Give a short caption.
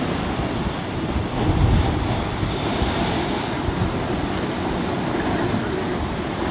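Ocean surf crashing into a rocky cliff inlet: a steady rush of waves.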